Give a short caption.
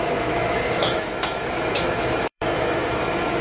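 Steady machine hum holding several pitches over a noisy background.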